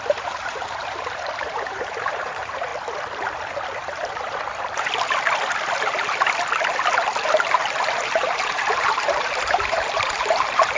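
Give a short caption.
Shallow forest stream running over stones and gravel, slowly growing louder.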